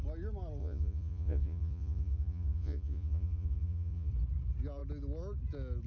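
A car engine idling with a low, steady rumble, with voices talking over it near the start and near the end.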